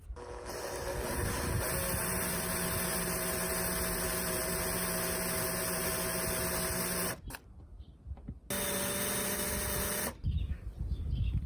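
Cordless drill with a 2 mm bit running and cutting into a metal CPU cooler heatsink, a steady whine. One long run of about seven seconds, a pause of over a second, then a short second run; light handling clatter near the end.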